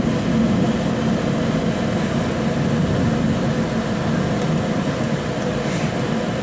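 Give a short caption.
Steady rush of a rainstorm heard through an open screened window.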